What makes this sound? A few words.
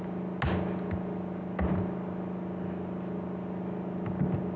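computer mouse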